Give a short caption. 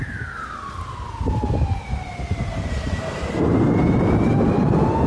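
An emergency-vehicle siren wailing, its pitch rising, sliding slowly down and climbing again.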